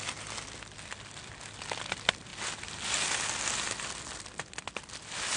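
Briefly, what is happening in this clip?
Dry fallen leaves and grass rustling and crackling close to the microphone as someone moves among them, in a few swells with scattered sharp crackles.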